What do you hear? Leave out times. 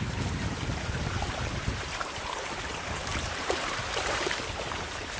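Floodwater splashing and trickling.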